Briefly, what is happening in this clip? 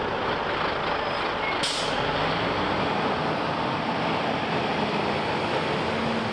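Scania fire engine's diesel engine running as the truck pulls away and drives past.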